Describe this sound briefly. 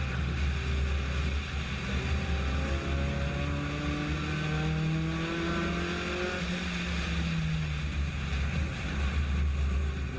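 Honda race car engine at racing speed, heard from the car itself.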